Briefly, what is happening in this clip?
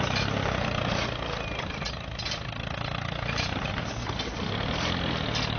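Engine running with a steady low rumble, as of a tractor engine, dipping in level briefly a few times.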